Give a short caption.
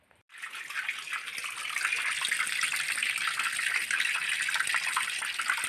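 Water gushing out of the drain pipe at the bottom of a plastic fish bucket and splashing onto the floor.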